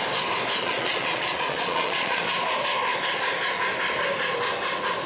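O-gauge model steam locomotive and its boxcars running along three-rail FasTrack: a steady rolling and running noise with light, rhythmic clicking.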